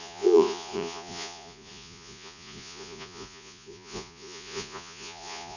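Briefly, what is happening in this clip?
Clear plastic stretch wrap crinkling and crackling as it is pulled and torn off by hand.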